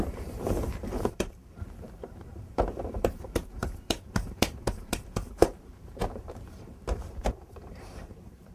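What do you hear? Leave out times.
Hands working a lump of wet potter's clay: pressing and kneading.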